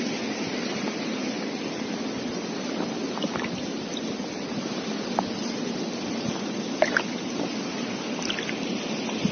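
Soft steady trickle and lapping of river water around a drifting kayak, with a few light drips and small splashes about halfway through.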